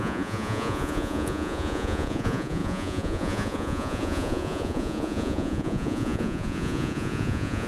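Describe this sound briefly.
Husqvarna motocross bike's engine heard from on board, revving hard and dropping back again and again as the rider accelerates, shifts and backs off through corners.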